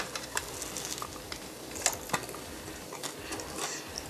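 A bite into a frosting-topped waffle cone, then close-up chewing, with the crisp cone crackling and crunching in short, sharp clicks; the loudest crunches come just after the start and again about two seconds in.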